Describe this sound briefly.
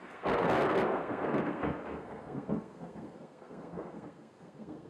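Thunder.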